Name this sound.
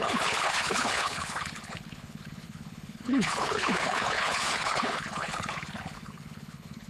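water splash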